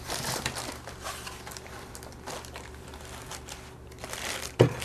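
Plastic wrapping crinkling and a nylon carrying case rustling as a plastic-wrapped aluminium light stand is lifted and handled, with a single sharp knock near the end.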